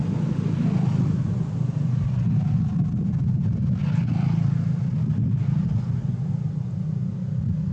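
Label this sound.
vehicle engine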